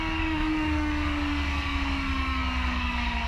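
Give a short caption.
Sport motorcycle engine at speed on a racetrack, heard onboard over heavy low wind rumble on the camera mic.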